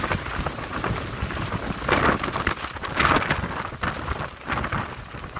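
Storm sea in typhoon conditions rushing and breaking against a fishing boat, with foaming spray hissing and a steady low rumble of gale-force wind on the microphone. Two louder surges of breaking water come about two and three seconds in.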